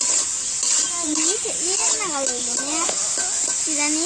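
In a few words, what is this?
spatula stirring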